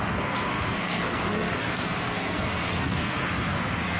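Steady street traffic noise, an even hum of passing cars with no single event standing out.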